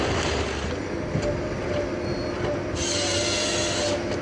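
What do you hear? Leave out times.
Tracked forestry harvester processing a stem: its engine and hydraulics hold a steady drone with continuous clattering as the head strips the branches, broken by about five short, sharp bursts as the head's saw cuts through the log.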